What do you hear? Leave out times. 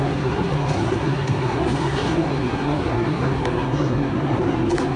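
An engine running steadily: a constant low drone that does not change.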